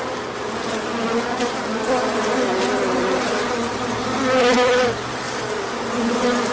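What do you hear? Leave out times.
Many honey bees buzzing around the hive, a steady, wavering drone that swells and fades as bees pass close.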